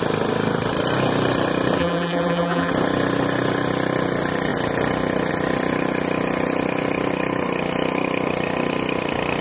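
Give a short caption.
A 99cc Predator single-cylinder four-stroke engine on a longtail mud motor runs at idle.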